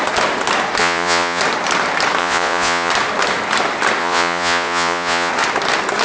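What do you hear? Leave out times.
Large concert audience applauding steadily, a dense sustained clapping.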